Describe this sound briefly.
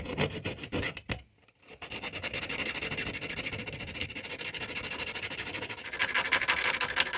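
Hand fret saw cutting thin PVC sheet: fast back-and-forth rasping strokes that stop briefly a few times.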